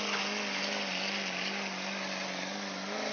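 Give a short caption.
Diesel pickup truck engine held at high revs under heavy load while pulling a truck-pull sled, its thick black smoke a sign of heavy fuelling.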